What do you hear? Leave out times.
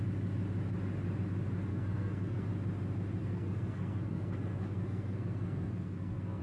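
Steady low drone of an engine running, with faint voices over it; it slowly fades.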